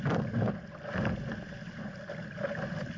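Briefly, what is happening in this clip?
Water rushing along the hull of an RS Aero sailing dinghy moving fast through waves, with wind on the microphone.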